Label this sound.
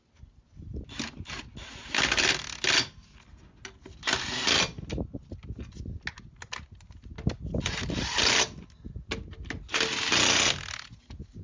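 impact wrench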